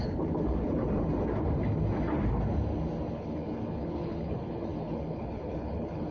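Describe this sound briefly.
Prague Metro Line A train pulling up and standing at a station.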